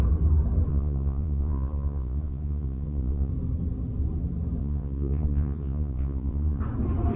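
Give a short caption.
Traction service elevator car travelling, with a steady low rumble.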